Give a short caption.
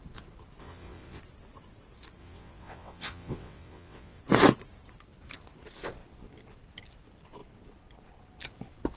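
A person eating chowmein noodles with chopsticks, close to the microphone: noodles slurped in and chewed, with light clicks of the chopsticks on the plate.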